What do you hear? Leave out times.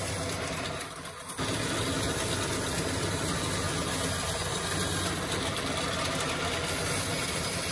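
Large sawmill bandsaw running steadily as a wooden plank is fed by hand through its blade, a continuous loud mechanical noise.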